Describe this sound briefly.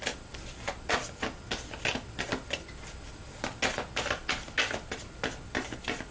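A Rider-Waite tarot deck being shuffled by hand.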